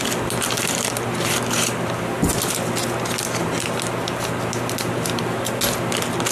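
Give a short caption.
Small clear plastic bag of servo parts being handled and opened, crinkling in short, irregular bursts.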